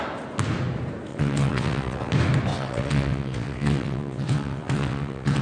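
Basketball being dribbled on a hardwood gym floor, a low bounce roughly once a second, over the chatter of a crowd in the gym.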